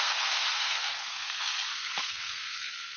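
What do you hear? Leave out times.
Tamarind water poured into hot tempering oil in a kadai, sizzling loudly. The sizzle starts all at once, slowly dies down as the water settles into the oil.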